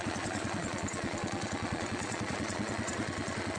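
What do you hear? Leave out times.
Wheel Horse C-81 garden tractor's Kohler K181 single-cylinder engine running steadily while the tractor is driven.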